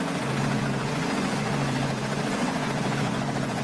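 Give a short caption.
Robinson R44 Raven helicopter running on the ground, its piston engine and turning main rotor making a loud, steady drone that pulses slowly.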